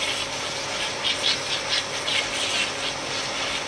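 High-pressure washer jet hissing as it blasts caked mud off a tractor's fabric canopy, the hiss coming and going in patches as the spray moves. Under it runs the steady hum of the 1 HP electric pressure-washer pump motor.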